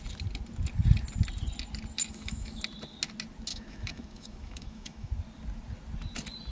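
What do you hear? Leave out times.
Uneven low wind rumble on the microphone.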